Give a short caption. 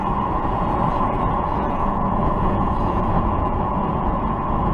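Steady road and wind noise with a low engine rumble, heard from inside a car cruising at highway speed through its dash camera.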